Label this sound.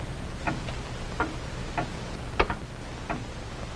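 clock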